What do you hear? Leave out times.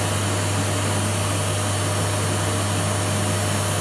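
Miele S7210 upright vacuum cleaner soft-starting.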